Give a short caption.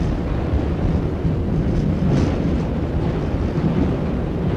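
Subway train running on elevated track: a steady low rumble with a few faint clicks.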